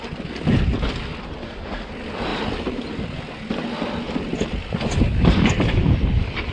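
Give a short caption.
Mountain bike rolling down rocky slickrock and ledges, its tyres and frame knocking and rattling over the rock, under steady wind rumble on the action camera's microphone.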